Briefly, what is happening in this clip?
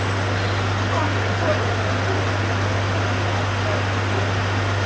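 Steady low drone of a fire engine's motor running to drive its water pump, over a constant hiss.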